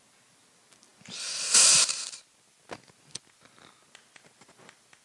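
A brief rush of noise about one and a half seconds in, then chalk clicking and tapping on a chalkboard as writing begins: two sharp clicks, followed by faint scattered ticks.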